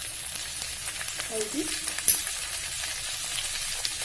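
Chopped onion and tomato masala sizzling in hot oil in a wok while a spatula stirs it. Two sharp knocks stand out, one at the start and one about two seconds in.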